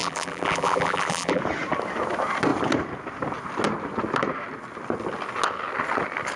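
Fireworks going off: scattered sharp pops at irregular intervals over a steady crackling hiss.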